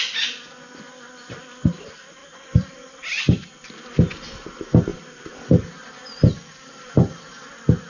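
Rhythmic wooden knocking, about one knock every three-quarters of a second, starting about one and a half seconds in: a woven cassava sieve on its wooden frame being worked back and forth over a wooden trough to sift grated cassava, the frame striking the wood on each stroke.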